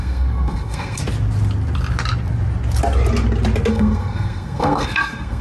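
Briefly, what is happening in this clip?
Hands working among metal parts and tools on a motorcycle frame: scattered clinks and knocks with rubbing over a low rumble.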